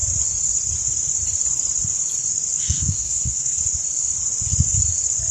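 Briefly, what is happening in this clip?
A steady, unbroken high-pitched insect chorus. Under it runs an uneven low rumble on the microphone, and a few sharp clicks come through.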